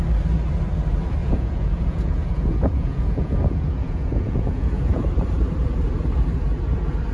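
Loud, steady wind and road rumble inside an ElectraMeccanica SOLO electric three-wheeler driving at about 38 mph, with no engine note.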